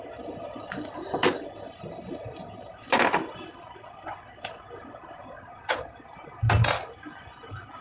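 A few separate clinks and knocks of kitchenware: a steel spoon against an aluminium pan of dough and a plastic plate being set down on the counter. The loudest knock comes about three seconds in, and two more close together come near the end.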